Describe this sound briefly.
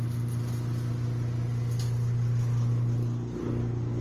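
Timberwolf TW160PH wood chipper running steadily while chipping branches.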